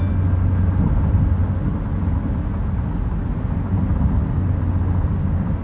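Steady low rumble of road and engine noise inside a car's cabin, with a brief high chime ringing right at the start.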